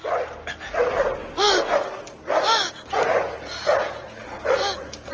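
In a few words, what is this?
dog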